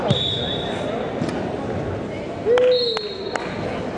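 Crowd chatter echoing in a gymnasium, with two high, steady whistle blasts of about a second each: referee whistles. Near the end a voice calls out loudly, and a few sharp knocks ring out in the hall.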